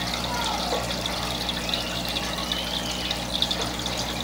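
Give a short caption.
Aquarium filter and aeration running: a steady trickle and bubble of water, with a low mechanical hum underneath.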